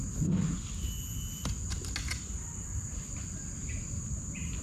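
Insects trilling steadily at a high pitch over a low background rumble, with one dull low thump about half a second in and a few faint clicks after it.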